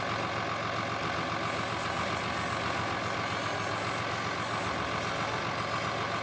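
Turbo-intercooled engine of a SAME Titan 145 tractor running steadily at an even speed.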